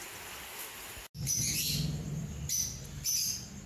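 Steady hiss of heavy rain that cuts off suddenly about a second in. Then caged birds give about five loud, short, shrill calls, roughly half a second apart.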